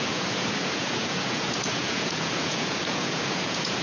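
Soft clicks of a computer mouse over a steady low hiss of microphone noise: a pair about two seconds in, one near three seconds and two more near the end.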